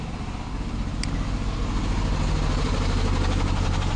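A motor engine running with a low, fast pulse, growing steadily louder toward the end. A single sharp click sounds about a second in.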